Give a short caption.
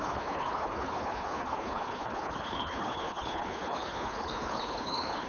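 Woodland birds singing, a scatter of short high chirps and whistles, over a steady faint background hiss.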